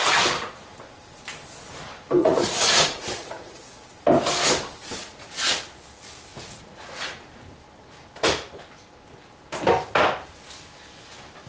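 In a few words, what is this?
hand plane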